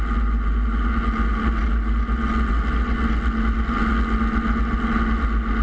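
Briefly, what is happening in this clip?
Robinson R22 helicopter's piston engine and rotors running steadily, heard from a camera mounted on the outside of the aircraft.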